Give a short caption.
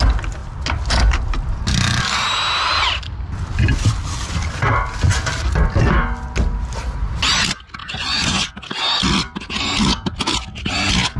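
Repeated knocks, thunks, scrapes and wood breaking from hand work on an overgrown boat trailer, with branches and debris being pulled away from its frame.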